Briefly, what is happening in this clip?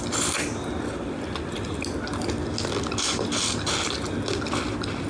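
Close-miked eating of shrimp in a thick spicy sauce: wet chewing and lip smacking with many short clicks and squelches as the shrimp are peeled by hand, over a steady low hum.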